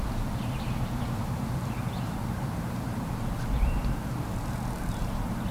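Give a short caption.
Outdoor ambience.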